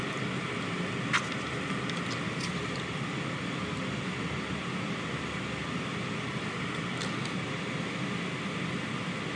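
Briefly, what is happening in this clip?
Steady, even background noise, mostly a low rumble, with a few faint soft clicks scattered through it.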